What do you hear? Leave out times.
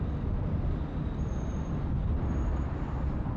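Street ambience with passing traffic.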